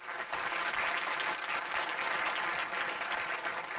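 Audience applauding in a lecture hall, swelling about half a second in and then holding steady.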